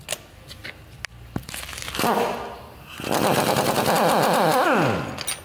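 Pneumatic impact wrench hammering on the drawbolt of a subframe bush removal tool: a short blip, then about a second and a half of rapid hammering that falls in pitch as the wrench winds down. A few light metal clicks from handling come before it.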